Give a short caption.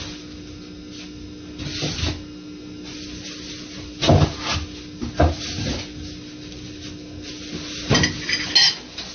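A metal spoon clinking and scraping as it scoops lumpia filling and spreads it on the wrapper, with a few sharp knocks.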